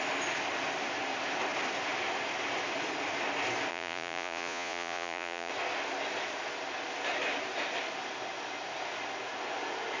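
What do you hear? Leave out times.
Running noise of an Odakyu 30000 series EXE Romancecar electric train with IGBT VVVF inverter control, heard from the vestibule deck: a steady rumble of the train under way.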